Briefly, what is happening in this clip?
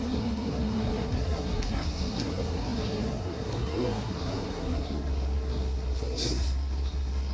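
Volvo B7TL double-decker bus running along, heard from the upper deck: the rumble of its six-cylinder Volvo D7C diesel with the whining 'hoover' of its cooling fan and its ZF automatic gearbox.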